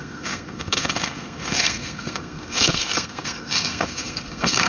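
Paper installation leaflet being handled and unfolded: irregular rustles and crackles of folded paper, with a few sharper ones in the second half.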